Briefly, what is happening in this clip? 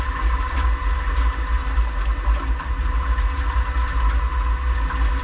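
Row-crop planter being pulled through no-till corn stalks, heard from a camera mounted on the machine: a steady low rumble and rattle of the row units.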